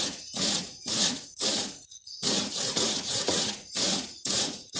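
Ears of green corn rubbed back and forth on a perforated hand grater, grating the kernels off the cob into pulp: a rhythmic rasping scrape, about two strokes a second, with a brief pause about two seconds in.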